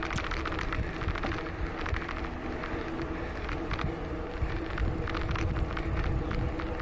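Riding a bicycle: wind rumbling on the microphone over steady tyre noise, with scattered short clicks and rattles from the bike and mount as it rolls over the trail.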